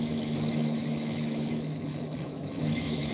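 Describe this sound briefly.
Metal lathe running, with a steady hum and whine, as a cutting tool machines a large metal pulley spinning in the chuck.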